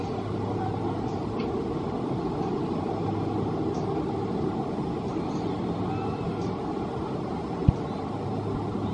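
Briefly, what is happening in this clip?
Steel roller coaster train running along its track across the water: a low rumble that swells and fades several times over steady outdoor noise.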